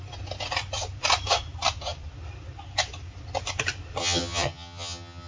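Small paper scissors cutting cardstock along the score lines: a series of short, quiet snips, irregularly spaced, over a low steady hum.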